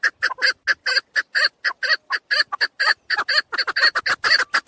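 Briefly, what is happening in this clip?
Female chukar partridge call.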